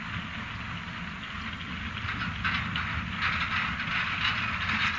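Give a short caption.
ROPA Maus 5 sugar-beet cleaning loader at work: a steady engine drone under a continuous rattle and clatter of beets tumbling through the pickup and up the conveyor boom into a truck.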